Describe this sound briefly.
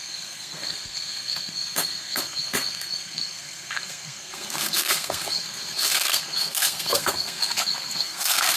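Night insects, crickets or katydids, chirping in a steady train of fast high pulses.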